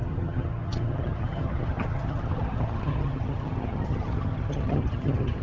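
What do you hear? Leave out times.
Steady wind noise on the microphone of a bicycle-mounted camera as the bike rolls along, with scattered sharp clicks and rattles from the bike going over joints in the pavement.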